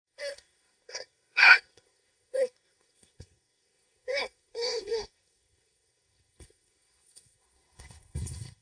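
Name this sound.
child voice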